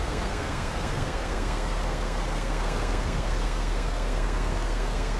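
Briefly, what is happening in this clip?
Steady rushing noise of a ferry under way: the churning wake behind the stern and wind across the microphone, over a low steady drone.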